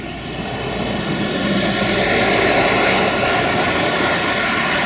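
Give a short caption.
Sulzer six-cylinder diesel engine of an LDE2100 (060-DA) diesel-electric locomotive working under load as it hauls a freight train toward the listener.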